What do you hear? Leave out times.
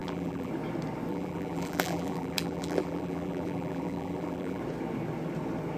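A person quietly chewing pizza with occasional small mouth clicks, over a steady low background hum.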